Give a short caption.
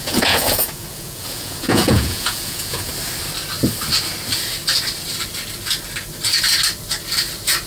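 Irregular clinks, knocks and light scrapes of small objects being handled at a desk.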